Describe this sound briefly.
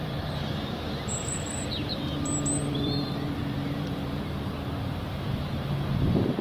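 Embraer 195 jet airliner slowing on the runway after touchdown.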